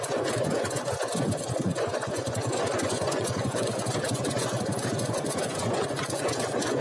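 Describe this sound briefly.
Motorcycle engine running steadily at low speed, with frequent knocks and rattles from riding over a rough dirt track.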